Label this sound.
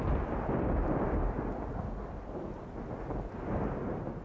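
rumble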